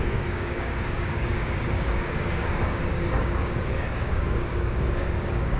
Neihu District, Taipei - Neihu Line (Taipei Metro)
from Xihu Station to Huzhou Station, Binaural recordings, Sony PCM D50 + Soundman OKM II